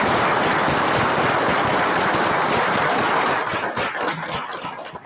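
Audience applauding: dense, steady clapping that thins into a few separate claps and fades out over the last two seconds.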